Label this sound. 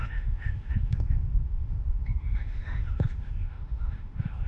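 ball kick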